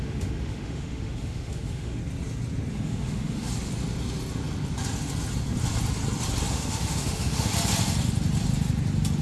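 Passenger carriages rumbling past on the rails, then motorcycle and car engines as the road traffic held at the level crossing moves off. Hissy noise comes and goes from about halfway through, and the engine sound grows a little louder near the end.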